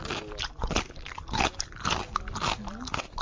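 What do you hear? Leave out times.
A cat chewing and biting at a white sneaker.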